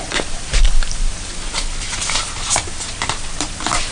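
Cards being handled and drawn from a small deck of heart-shaped angel message cards: soft, scattered rustles and clicks, with a dull low bump about a second in.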